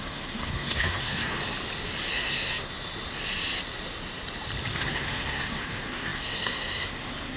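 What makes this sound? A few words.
scuba bubbles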